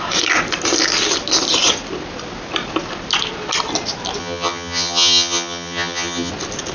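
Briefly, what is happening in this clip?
Close-miked chewing and biting of oily chicken curry, with many short wet clicks and crunches, as saucy fingers tear the chicken apart.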